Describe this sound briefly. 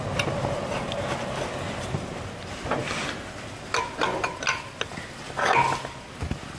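Scattered light metallic clicks and taps, with a few louder knocks, as a tool pries the metal side cover off a Bafang 500 W e-bike hub motor.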